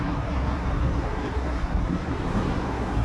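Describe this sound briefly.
Steady outdoor road-traffic rumble with wind on the microphone.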